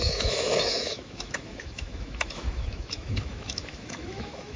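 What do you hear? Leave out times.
Close-miked chewing and mouth sounds of people eating pork with their hands, with many small wet clicks and lip smacks.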